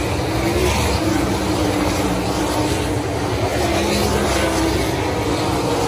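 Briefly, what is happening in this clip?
A field of 410 sprint cars racing, their methanol-burning V8 engines running flat out in layered overlapping engine notes.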